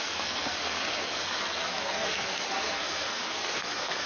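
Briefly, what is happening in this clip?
Steady rain falling.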